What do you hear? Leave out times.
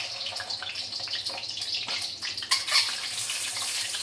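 Peeled hard-boiled eggs frying in hot oil in a wok: a steady sizzle with crackles and a few sharper pops.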